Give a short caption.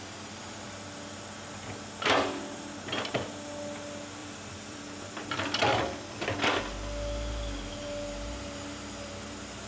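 Crawler excavator's diesel engine running with a steady hydraulic hum while it digs.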